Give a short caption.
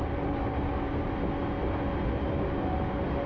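Electric commuter train running at a steady speed, heard from inside the passenger car: a continuous rumble of wheels on the track with a steady hum.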